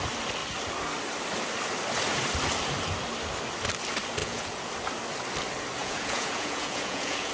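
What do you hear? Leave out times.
River rapids rushing and splashing around a canoe as it runs them, with wind buffeting the microphone.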